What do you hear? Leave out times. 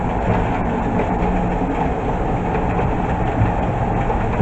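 HO scale model passenger train running along the track: a steady rumble of wheels on rail and the locomotive's motor, with a faint low hum.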